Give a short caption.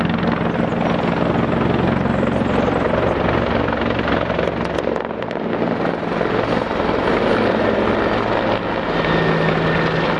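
Yellow firefighting helicopter flying low with a water bucket slung beneath it: loud, steady rotor and engine noise.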